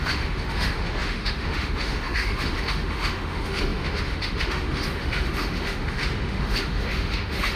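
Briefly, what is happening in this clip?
Open steel BOXNHL freight wagons rolling past close by, a steady rumble with the clickety-clack of wheels over rail joints.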